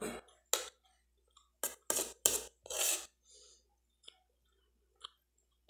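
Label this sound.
cough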